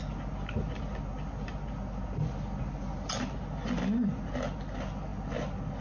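A person eating at a table: a few soft knocks and clicks, and a brief closed-mouth hum about three and a half seconds in while chewing, over a steady low background hum.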